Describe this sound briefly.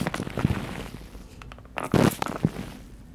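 Trigger spray bottle misting water onto a plastic-wrapped microphone.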